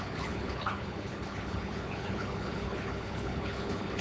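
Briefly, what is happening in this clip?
Steady mechanical hum of kitchen machinery with a few faint scattered clicks and drips.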